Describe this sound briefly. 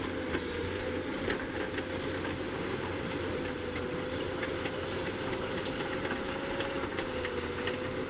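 CAT 320D hydraulic excavator running, its six-cylinder diesel engine and hydraulics making a steady drone with a high whine that wavers slightly in pitch, over a light rattle of the machine's steel parts.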